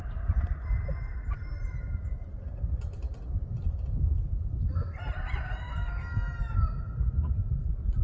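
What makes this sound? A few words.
rooster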